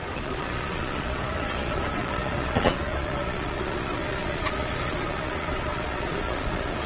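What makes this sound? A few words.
kitchen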